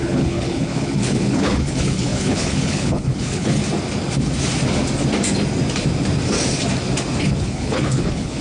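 A Stockholm Metro C6 subway car running through a tunnel, heard from inside the car: a steady rumble of wheels on rails, with a sharp clack every second or two.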